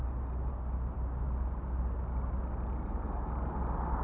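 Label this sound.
ambient noise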